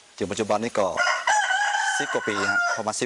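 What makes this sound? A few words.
rooster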